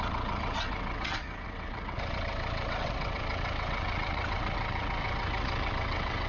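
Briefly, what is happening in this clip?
Compact tractor's diesel engine idling steadily.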